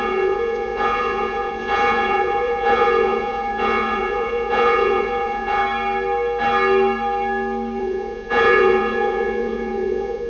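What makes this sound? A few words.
church bell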